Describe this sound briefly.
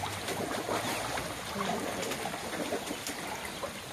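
Water sloshing and trickling as people wade through a shallow pond and lift a wet fine-mesh seine net, with many small splashes and drips.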